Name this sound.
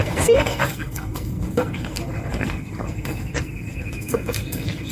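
dog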